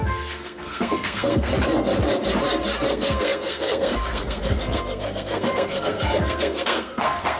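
Handsaw cutting through hard maple in rapid, steady back-and-forth strokes, with the teeth rasping in the wood.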